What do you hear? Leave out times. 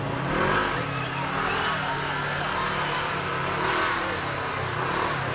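Side-by-side UTV engine revving hard as it races through a mud pit, its pitch climbing and falling with the throttle. Spectators talk nearby.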